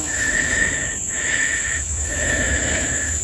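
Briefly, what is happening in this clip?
Insects chirping outdoors.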